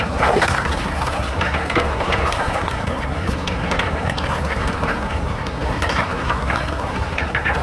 a cove full of thin broken ice sheets, clanking in the waves.
recorded with Zoom H2n set on a mossy tree, 2CH mode, windshield.
Svealand, Sverige, 9 February 2020